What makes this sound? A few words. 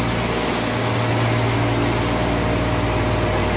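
machinery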